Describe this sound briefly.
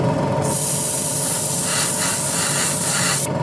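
Airbrush spraying paint with a steady hiss, with a steady hum underneath.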